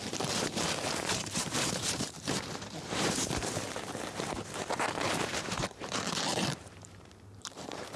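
Small dog tearing and chewing a paper tissue close to the microphone: a rapid run of crinkles, rips and crackles, easing to a quieter moment near the end.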